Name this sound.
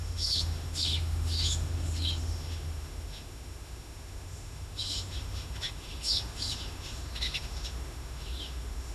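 songbird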